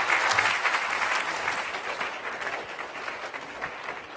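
Audience applauding, the clapping gradually dying away toward the end.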